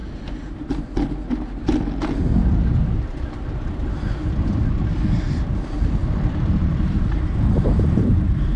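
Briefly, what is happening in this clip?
Wind buffeting an action camera's microphone on a moving bicycle, over road and passing-traffic noise.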